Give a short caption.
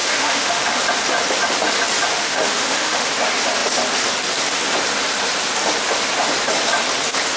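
Steady rain hitting a roof: an even hiss of countless small drop hits.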